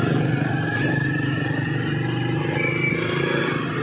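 Small motorcycle engine running steadily at low riding speed, with wind and road noise over it.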